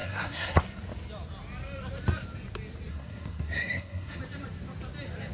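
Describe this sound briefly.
Players and spectators shouting and talking around an outdoor football pitch over a low rumble.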